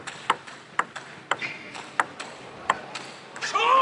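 Celluloid-style plastic table tennis ball ticking sharply off the players' bats and the table in a fast rally, about two hits a second at an uneven pace. A man's commentating voice comes in loudly near the end.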